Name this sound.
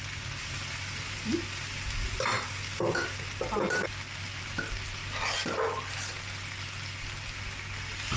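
wok frying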